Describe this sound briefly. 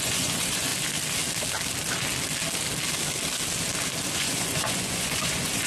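Garlic fried rice sizzling in a non-stick frying pan over high heat: a steady hiss with scattered faint ticks.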